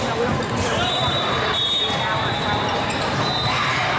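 Busy indoor volleyball hall: volleyballs being struck and bouncing, with players' and spectators' voices echoing around the hall. Several high, shrill held tones come and go throughout.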